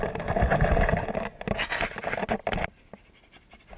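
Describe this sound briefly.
Rustling and scraping handling noise close on the microphone, full of small knocks, as the camera is carried and moved about.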